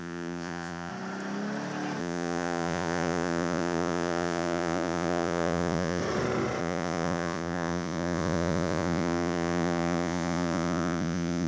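Engine of a small modified off-road 4x4 revving hard under load as it claws up out of a mud hole, the revs wavering up and down, easing off a little near the end.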